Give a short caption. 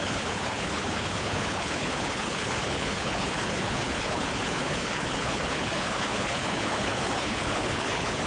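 Fast, swollen stream rushing and churning as white water over rocks and a low ledge in a stone channel: a steady, unbroken rush of water.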